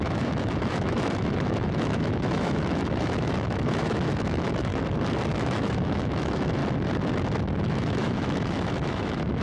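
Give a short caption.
Steady, loud wind rush on the microphone of a motorcycle cruising at motorway speed, with a low rumble of road and engine underneath.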